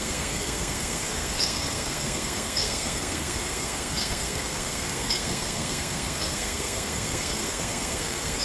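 A cricket chirping: short, high single chirps about once a second, starting about a second in, over a steady background hiss.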